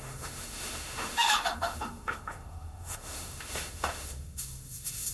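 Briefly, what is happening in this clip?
Black Modern Game bantam chickens clucking softly.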